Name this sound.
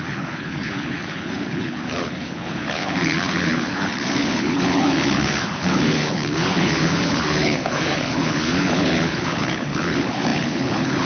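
dirt bike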